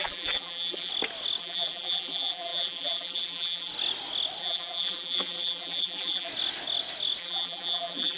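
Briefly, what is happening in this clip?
Insects chirping in a steady, high-pitched chorus with an even, fast pulse that never lets up.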